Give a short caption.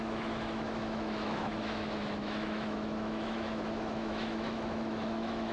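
Yamaha GP1800R SVHO personal watercraft's supercharged four-cylinder engine running hard under load, over a rush of wind and water.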